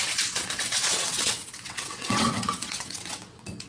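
Plastic Oreo wrapper crinkling and Oreo cookies dropping with light clatters into a plastic blender jar, the crinkling densest in the first second and a half.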